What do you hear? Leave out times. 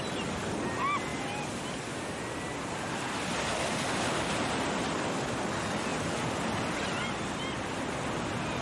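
Beach ambience: ocean surf washing in and out in slow swells, with short runs of quick, repeated bird chirps a couple of times.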